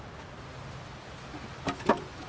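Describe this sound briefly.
Short cut logs knocking and clunking against each other as they are laid one by one across a stick-built chair frame: irregular wooden knocks.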